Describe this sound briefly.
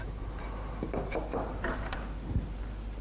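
Steel marking-out tools clinking against each other and the bench.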